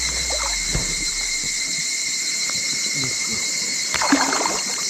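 Steady chorus of insects with a high buzzing, over water lapping and sloshing around a float tube, with one louder slosh about three and a half seconds in.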